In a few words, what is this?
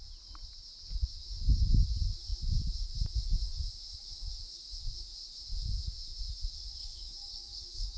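cicada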